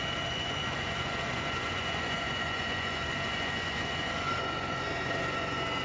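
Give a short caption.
Cabin noise of a CH-53E Super Stallion heavy-lift helicopter in flight: a steady loud rush with several constant high-pitched whines.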